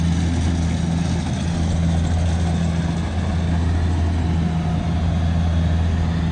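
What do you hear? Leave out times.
Compact tracked rice combine harvester running steadily while it cuts and threshes rice, a loud low engine hum with the machinery's whir over it.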